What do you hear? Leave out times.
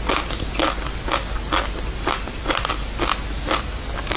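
Close-up biting and chewing of frozen passion fruit ice.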